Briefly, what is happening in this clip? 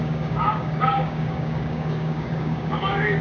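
Speech from a television broadcast in a few short phrases separated by pauses, over a steady low hum that runs throughout.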